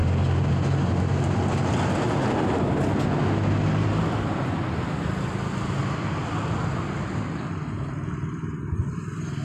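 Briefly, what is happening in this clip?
Street traffic: motor vehicles running and passing by.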